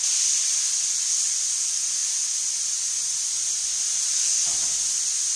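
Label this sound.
sizzling steak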